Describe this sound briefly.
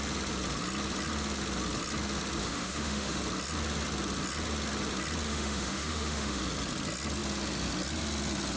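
Datsun A12 1.2-litre four-cylinder petrol engine running with the bonnet open.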